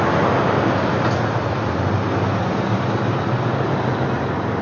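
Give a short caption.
City intersection traffic.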